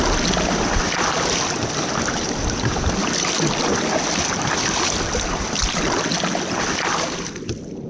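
Stand-up paddle board paddle strokes in river water: irregular splashes and water washing around the board, with wind buffeting the microphone. The sound fades down near the end.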